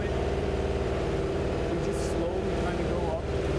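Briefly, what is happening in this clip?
A munitions lift truck's engine runs steadily under load, a constant droning hum, as it lifts a missile on its cradle. A few light metal clinks sound over it.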